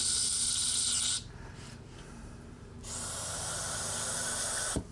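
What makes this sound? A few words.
spray can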